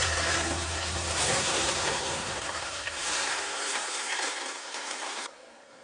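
Dried peas, used as blind-baking weights, pouring out of baking parchment into a plastic tub: a dense rattling hiss of many small clicks that cuts off suddenly about five and a half seconds in.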